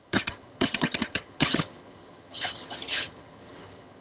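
Computer keyboard keys clicking in quick runs, about half a second in and again for about a second after, then a few softer key or mouse sounds, as a terminal command is edited and a copied IP address pasted in.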